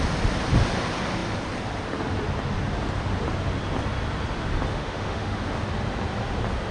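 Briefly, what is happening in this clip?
Wind on a handheld action camera's microphone, a steady low rush.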